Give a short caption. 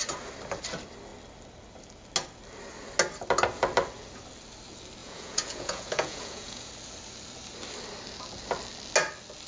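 Ground venison sizzling as it browns in a stainless steel skillet, with a spatula stirring and scraping against the pan in irregular strokes.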